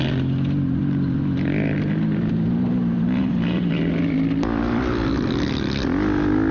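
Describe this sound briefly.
Honda CRF450R dirt bike's single-cylinder four-stroke engine under way, its pitch climbing and dropping again and again with throttle and gear changes.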